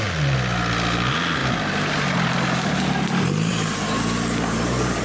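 Modified off-road 4x4's engine revving up and down as it works through the trial course, its pitch rising and falling several times.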